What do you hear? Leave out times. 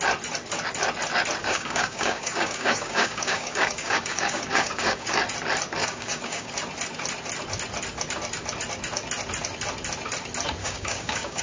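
A small hand file rasping in rapid short strokes on the broken end of a tempered steel clock gong rod, roughening it so that epoxy will bond.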